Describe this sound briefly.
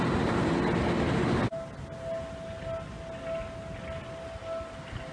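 Seibu 20000-series electric train approaching and passing close by.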